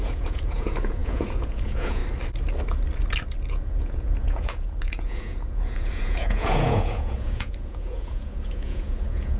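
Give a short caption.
Close-miked chewing and biting of a fast-food burger and fries, full of small mouth clicks and smacks over a steady low hum.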